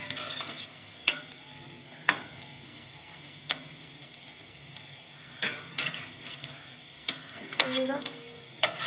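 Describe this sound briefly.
A metal utensil clinking and scraping against a steel kadai as coriander-leaf fritters are turned and lifted out of hot frying oil, with the oil sizzling.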